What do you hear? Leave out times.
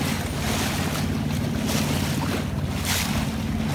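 Water rushing and splashing along a sailboat's hull, with wind buffeting the microphone in gusts, over the steady hum of the boat's inboard engine.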